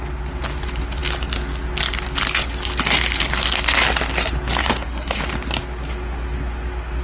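A Panini Diamond Kings trading card pack wrapper being torn open and crinkled by hand, crackling irregularly from about a second in for about four seconds.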